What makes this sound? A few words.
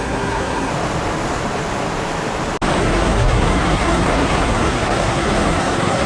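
river rapids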